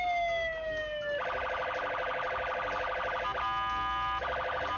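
Police patrol car siren: a slow falling wail that switches about one and a half seconds in to a fast warble, broken briefly by a short steady tone before the warble starts again.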